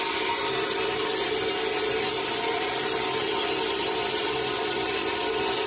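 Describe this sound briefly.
Homemade vapor blaster running continuously: compressed air driving a water-and-abrasive slurry from the nozzle against a metal part, a steady hiss with a hum underneath.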